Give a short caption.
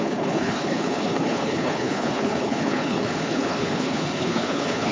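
Steady background rumble with a hiss over it, even throughout, with no distinct knocks or voices.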